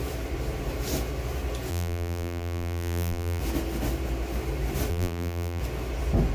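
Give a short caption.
A fan's steady low whir, with soft rustles and clicks as bed linens are handled on a massage table.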